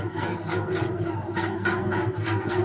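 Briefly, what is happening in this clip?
Steel spoon scraping thick fudge mixture out of a steel pan.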